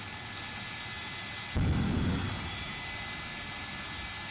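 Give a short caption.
Jet engine of a jet-powered show fire truck running with a steady turbine whine.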